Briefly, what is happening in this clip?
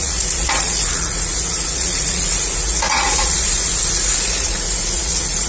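Shankarpali pieces deep-frying in hot oil with a steady sizzle. A wire-mesh skimmer stirs them in the pan, making occasional brief clinks.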